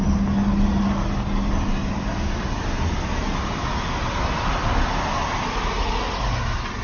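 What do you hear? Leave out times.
Street traffic on a rain-wet city road.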